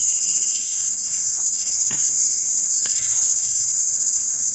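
Crickets chirring steadily in a high, rapid pulsing trill, with a couple of faint soft knocks about two and three seconds in.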